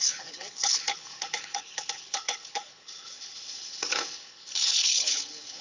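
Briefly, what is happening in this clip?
Chopped herbs and green chillies scraped off a ceramic plate into a stainless-steel grinder jar: crockery and metal clinking.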